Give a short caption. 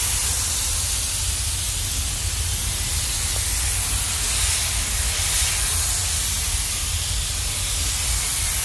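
Gravity-feed paint spray gun hissing steadily as it sprays the finishing topcoat onto a camper van's body, over a steady low rumble.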